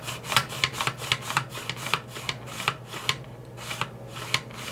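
Hard plastic scraping and clicking as the black landing-gear slide of a 1983 GI Joe Skystriker toy jet is pushed back and forth by hand in its housing, working in fresh grease. The strokes come about three a second, with a brief pause around three and a half seconds in.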